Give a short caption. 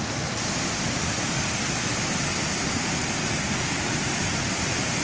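Cold lahar flood of water and volcanic debris rushing down the river channel.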